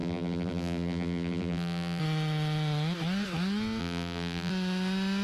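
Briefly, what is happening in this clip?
Stihl two-stroke chainsaw cutting through a eucalyptus stem.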